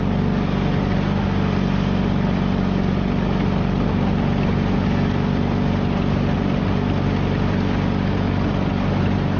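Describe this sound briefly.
John Deere 420 garden tractor's Onan twin-cylinder engine running at a steady speed as the tractor drives along with its front plow blade.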